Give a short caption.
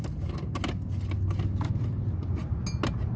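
Socket ratchet clicking in quick, irregular runs as it loosens the 13 mm bolts of a car battery's hold-down clamp.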